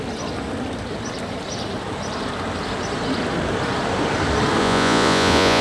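Street traffic noise as a vehicle passes close by, unseen, swelling to its loudest about five and a half seconds in, then falling away.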